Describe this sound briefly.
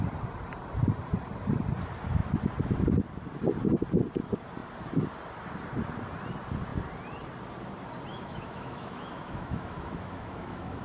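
Wind buffeting the microphone in irregular gusts.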